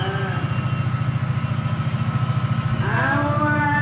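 EMD 8-710G two-stroke diesel engine of a GT38ACe locomotive working at full notch, a steady low throbbing pulse. About three seconds in, a higher wavering tone rises and holds over it.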